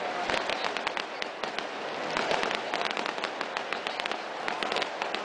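Fireworks crackling, with many sharp cracks in quick, irregular succession.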